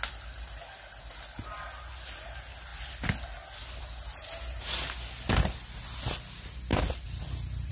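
Round green fruits dropped one by one into a woven bamboo basket, each landing with a short thud. There are about six drops, louder in the second half, over a steady high insect buzz.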